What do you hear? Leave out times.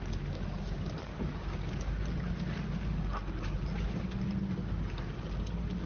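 Toyota Land Cruiser HDJ80's turbo-diesel straight-six running steadily as the truck drives along a rutted forest track, with scattered clicks and knocks from the body and tyres over the rough ground.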